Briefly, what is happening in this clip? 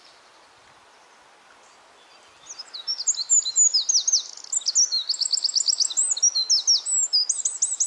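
Eurasian wren singing at full volume.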